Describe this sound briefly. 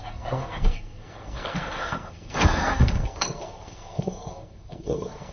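Microphone or recording setup being handled and adjusted: irregular bumps, rustles and clicks over a steady low hum, while the sound problem is being fixed.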